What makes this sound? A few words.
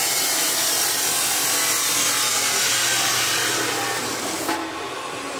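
chop saw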